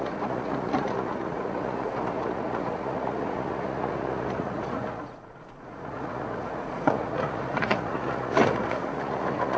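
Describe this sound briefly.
A few loud clunks.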